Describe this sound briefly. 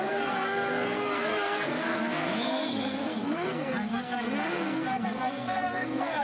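Several speedway sidecar racing engines running hard around the track, their notes rising and falling continually as they rev and back off through the turns and pass by.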